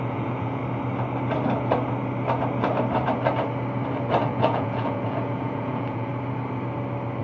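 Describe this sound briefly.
Hitachi Zaxis 210 hydraulic excavator's diesel engine running steadily under load.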